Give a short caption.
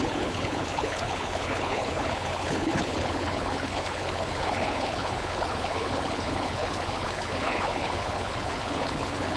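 Steady, unbroken rush of river water flowing.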